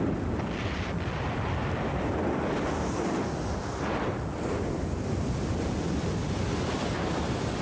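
Steady rushing roar of an erupting Hawaiian volcano's lava, rising and falling in swells.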